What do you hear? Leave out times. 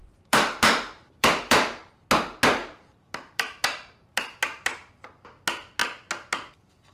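Mallet striking a wooden-handled chisel held upright in an alder board, chopping out dovetail waste.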